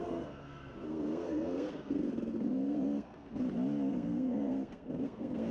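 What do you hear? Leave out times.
Yamaha YZ250 two-stroke single-cylinder dirt bike engine under way on a trail.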